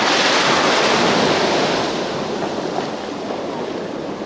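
Rushing wind and surf noise, loudest in the first second and then slowly fading.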